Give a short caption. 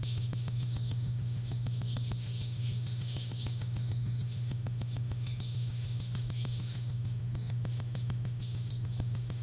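Steady low electrical hum with a fast, even ticking, under high-pitched chirps that come and go throughout.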